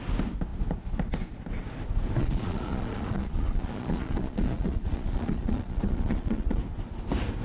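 Hand-writing on a board: a busy, irregular run of taps and scratches with no speech.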